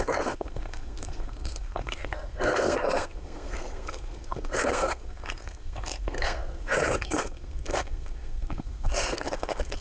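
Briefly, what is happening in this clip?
Close-miked wet sucking and chewing as beef bone marrow in chili sauce is eaten straight from the bone.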